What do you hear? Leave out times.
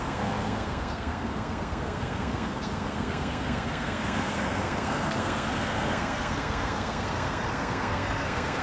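Steady road traffic: vehicles passing, the noise swelling and fading as they go by.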